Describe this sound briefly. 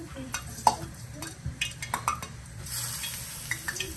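Metal spoon stirring a thin sauce in a small glass bowl, clinking against the glass.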